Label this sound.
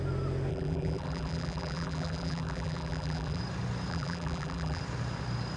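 engine idling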